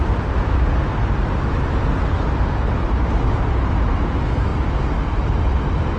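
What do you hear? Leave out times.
Container flat wagons of a long freight train rolling past, a steady rumble of wheels on the rails.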